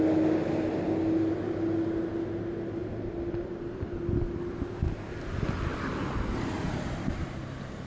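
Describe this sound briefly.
Passing road traffic.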